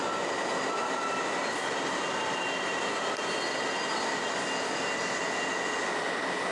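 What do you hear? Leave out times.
R62A subway car running through a tunnel, heard from inside the car.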